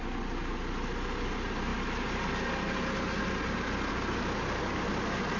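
Dynapac CC522 tandem asphalt roller running steadily as it rolls over fresh asphalt: an even diesel engine drone with a low hum underneath.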